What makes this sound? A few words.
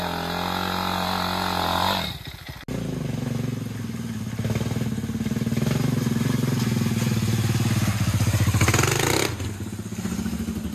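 motorcycle engine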